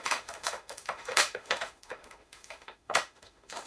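Clear plastic packaging crinkling and crackling in irregular handfuls as it is worked open by hand, with a couple of sharper crackles.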